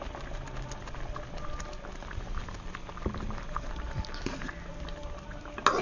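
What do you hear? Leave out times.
Wire whisk beating a raw egg in a clay bowl.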